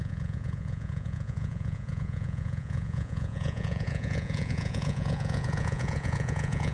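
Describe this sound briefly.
Twin-turbocharged LS V8 in a Chevy II Nova drag car idling steadily.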